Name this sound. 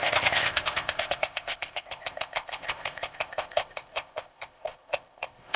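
diesel engine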